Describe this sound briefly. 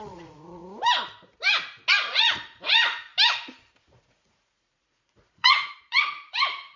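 Six-week-old border collie puppies play-fighting.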